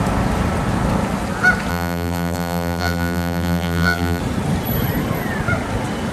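Geese honking: three short honks roughly a second apart and a fainter one later, over a steady outdoor background hum.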